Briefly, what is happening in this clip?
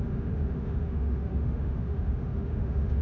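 Engine and road noise inside a moving road vehicle: a steady low rumble with an engine hum whose pitch drifts slowly up and down.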